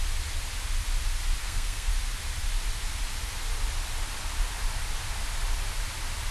Ave. (Pioneer Building), Seattle, WA, USA - Between Stories (Underground Tour 5)
Amidst old elevator parts, within the lower level of the Pioneer Building. Footsteps, eventually skateboard, heard from ceiling/sidewalk above. "Bill Speidel's Underground Tour" with tour guide Patti A. Stereo mic (Audio-Technica, AT-822), recorded via Sony MD (MZ-NF810).
12 November 2014, 11:52